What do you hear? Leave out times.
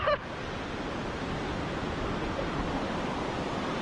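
Ocean surf washing in over a flat sandy beach, a steady rushing wash with wind on the microphone.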